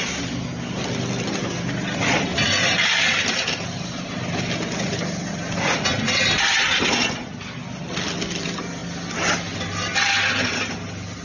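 Vertical form-fill-seal packing machine running with a steady low motor hum, and every two to three seconds a crackling, rattling burst as a charge of chips drops through the forming tube into the plastic film bag.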